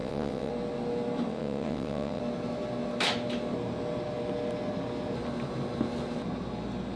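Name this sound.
machine hum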